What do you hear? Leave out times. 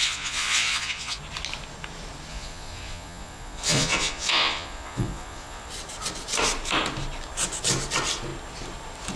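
A kitchen knife sawing through a paper-wrapped sandwich.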